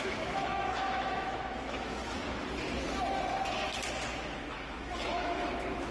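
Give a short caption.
Ice hockey game sound in an arena: spectators' voices calling out and chatting, with sharp knocks of sticks and puck against the ice and boards.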